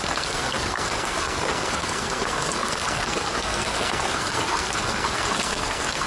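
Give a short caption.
Steady rain falling on a lake: an even hiss of rainfall with many small, sharp drop splashes scattered through it.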